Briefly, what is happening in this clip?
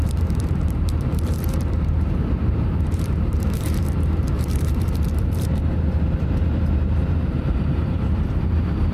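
Airbus A321 cabin noise in flight: the steady low drone of the engines and airflow.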